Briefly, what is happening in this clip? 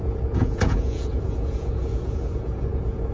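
Steady low rumble of a semi truck's idling diesel engine, heard inside the cab.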